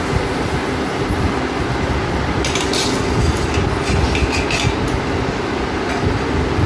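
Light clinks of stainless-steel bowls and the rattle of roasted chana dal being picked up and dropped by hand, in a cluster about two and a half to four and a half seconds in and once more near the end, over a steady background hum.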